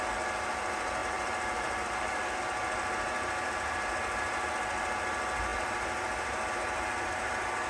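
Keystone R-8 8mm film projector running steadily, its motor and film mechanism giving an even whir with a fixed hum of several tones. It is running on a new rubber drive belt after lubrication.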